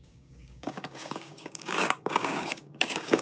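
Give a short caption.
A cardboard shipping box being unpacked by hand.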